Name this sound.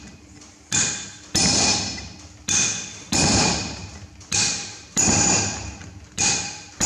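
hammer and chisel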